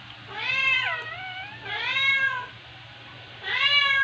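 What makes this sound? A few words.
puppy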